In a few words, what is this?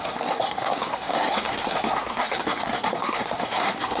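horse hooves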